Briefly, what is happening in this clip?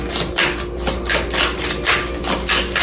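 A tarot deck being shuffled by hand.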